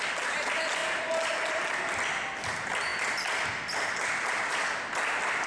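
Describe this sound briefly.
Crowd and players cheering and chattering in a gymnasium, with scattered claps; a steady din of many voices with no clear words.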